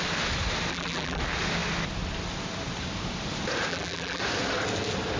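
Leafy cut lily pilly branches being dragged along the ground, a dense rustling and scraping of leaves and twigs that shifts in character a couple of times.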